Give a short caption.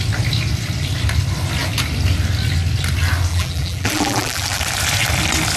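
Chopped onions and whole spices sizzling in hot ghee in a steel kadhai, with the scrape and clink of a metal ladle stirring.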